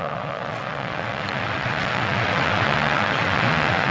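A loud, steady rushing noise over a low hum, growing a little louder through the pause.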